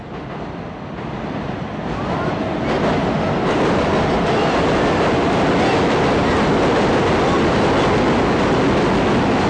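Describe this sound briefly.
7 train passing overhead on the elevated steel viaduct.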